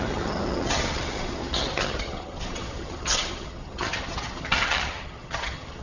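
Footsteps on a gritty, debris-strewn concrete floor, a sharp scuffing step roughly once a second at an uneven pace.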